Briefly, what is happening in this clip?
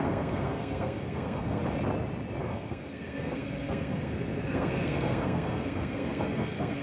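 Freight train of covered hopper cars rolling past close by: a steady loud rumble of steel wheels on the rails, with clacking of the wheels over the rail joints.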